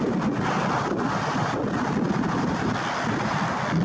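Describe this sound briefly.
Bell 206-type light turbine helicopter flying overhead.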